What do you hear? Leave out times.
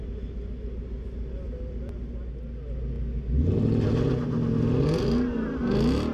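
Whipple-supercharged Ford Mustang GT's V8 idling.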